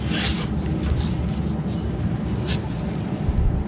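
Cotton-gloved hands rubbing and scraping against a broken fired-clay jar as its loose sherds are shifted into place: a few brief scratchy rubs, about three, over a steady low hum.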